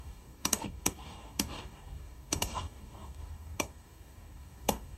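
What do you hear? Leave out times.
Irregular single and double clicks of a computer pointing device, sparse and sharp against a very quiet room.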